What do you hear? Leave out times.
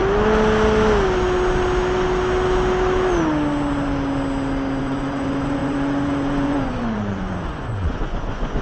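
Brushless outrunner electric motor and propeller of an RC Cessna 182, recorded onboard, whining at steady pitches that step up and down with the throttle.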